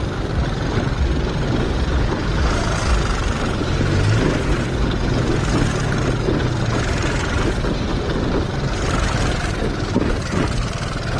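Aprilia SR 150 scooter's single-cylinder engine running as the scooter rides over a rough dirt track, under a steady rumble of wind and road noise on the microphone. The engine note comes up more clearly for a few seconds around the middle.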